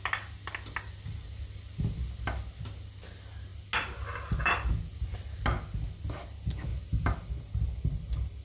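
A wooden spatula knocks and scrapes as diced artichoke stems are pushed from a ceramic dish into a frying pan and stirred, in irregular taps, the loudest about three and a half to four and a half seconds in. Underneath, leeks sizzle quietly in oil and butter.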